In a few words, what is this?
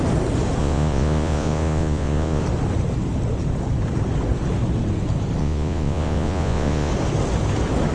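wind and waves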